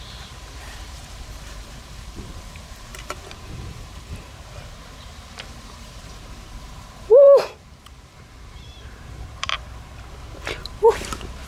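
A woman's short, loud hooting 'ooh' about halfway through, its pitch rising then falling, with a softer, shorter one near the end. Between them there are a few small clicks and faint handling sounds as she cuts and pulls apart the mussel's flesh.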